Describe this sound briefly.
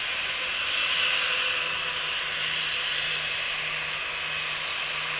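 Airbus A320-232's IAE V2500 turbofan engines running steadily at taxi power as the airliner taxis, a high even whine over a low hum.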